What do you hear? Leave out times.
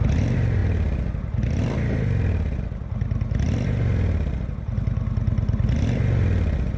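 Indian Chieftain V-twin breathing through Bassani Xhaust slip-on mufflers, being revved.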